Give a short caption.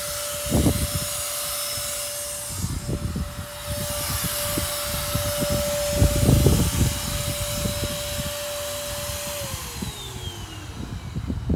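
Corded handheld electric fogger spraying disinfectant mist.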